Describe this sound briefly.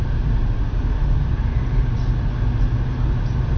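A car driving up a mountain highway, heard from inside: a steady low rumble of engine and tyre noise, with the engine climbing under load.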